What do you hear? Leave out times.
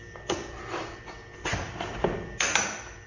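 A cardboard presentation box being cut open with a metal utility knife and handled on a granite countertop: a few short knocks and scrapes.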